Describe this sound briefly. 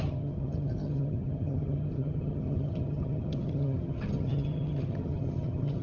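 Steady low hum and rumble of a commuter train standing at a station, heard from inside a double-decker Green car, with faint voices and a few short knocks over it.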